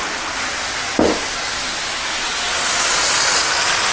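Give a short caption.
Mushrooms sizzling and steaming in a hot stainless frying pan just splashed with white wine.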